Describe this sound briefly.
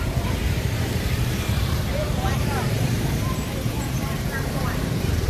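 Street market ambience.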